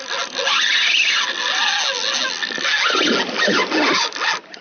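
Spinning reel's drag squealing as a hooked chinook salmon runs and pulls line off against it, wavering in pitch, and stopping near the end.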